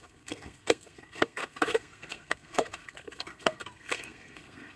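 Steel tumbler chopped down again and again through soft boiled papaya, its rim knocking the metal bowl beneath. Sharp, unevenly spaced knocks, about two or three a second.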